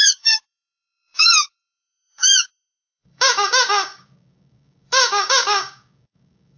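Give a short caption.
Squeaky dog toy squeezed again and again, each squeak short and high-pitched.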